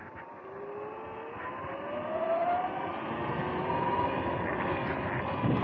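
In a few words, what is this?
electric motorbike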